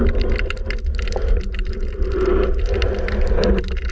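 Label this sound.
underwater ambience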